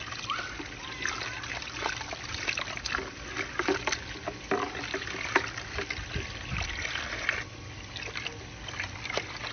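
Garden hose running water into a plastic shop vac drum, with trickling and irregular small splashes as the soapy rinse water spills over the rim.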